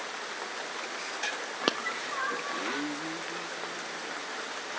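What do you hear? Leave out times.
Steady rain falling, an even hiss throughout.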